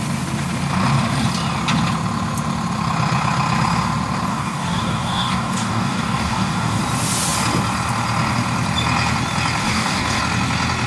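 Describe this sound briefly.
Tractor engine running steadily, with a few thin, high calls of red kites overhead.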